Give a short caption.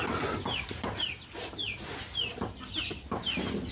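Chicks peeping.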